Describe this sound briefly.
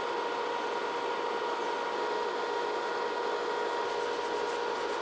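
Electric nail drill and table dust-collector fan running steadily while acrylic or gel nails are filed: an even whir with a constant humming tone.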